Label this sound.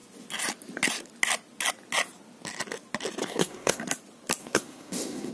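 scissors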